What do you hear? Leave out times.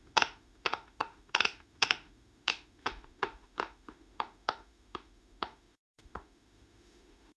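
Rainbow silicone pop-it fidget toy having its bubbles pressed.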